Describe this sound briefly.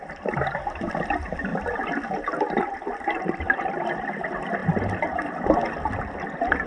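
Underwater sound on a scuba dive: a steady crackling wash of water noise.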